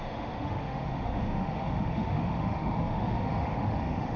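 Running noise of a Yokohama Green Line linear-motor subway train in motion, heard from inside the passenger car: a steady, low rumble that grows a little louder about one and a half seconds in.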